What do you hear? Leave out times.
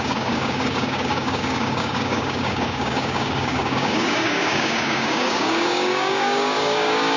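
Supercharged drag car's engine idling with a steady, loud note.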